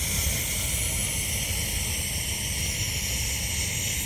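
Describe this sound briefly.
Primus canister gas stove burning under its pot as it heats water: a steady hiss with a low rumble, and some wind on the microphone.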